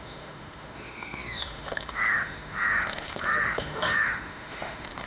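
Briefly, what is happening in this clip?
Crows cawing.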